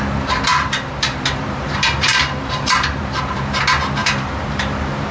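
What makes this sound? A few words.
metal hardware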